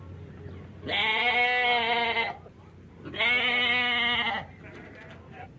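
Sheep bleating twice, each bleat long with a quavering pitch.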